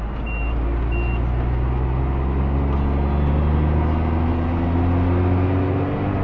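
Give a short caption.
JCB Fastrac 3230 Xtra tractor engine and drivetrain heard from inside the cab, easing off as it slows.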